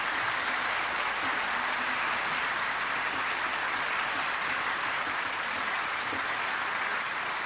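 Audience of conference delegates applauding steadily.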